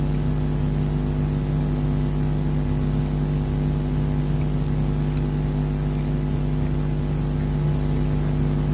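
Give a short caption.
A steady electrical hum made of several fixed tones, unchanging throughout, with a few faint short clicks now and then.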